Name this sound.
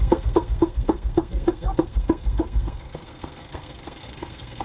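diesel engine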